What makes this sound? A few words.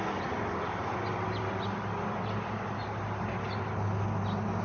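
machine hum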